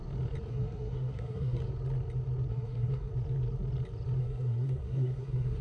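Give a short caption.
Road bike riding along at a steady pace: wind rushing over the microphone and tyres rolling on asphalt, making an even rumble with a steady low hum.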